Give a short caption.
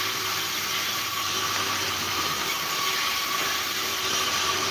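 Sawmill band saw running and ripping logs lengthwise: a steady, even machine noise with a constant high whine from the blade cutting through the wood.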